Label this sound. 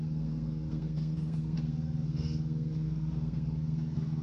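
motor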